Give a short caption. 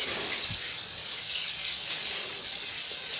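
Thin stream of water from a bathtub tap running into an empty bathtub: a faint, steady splashing patter.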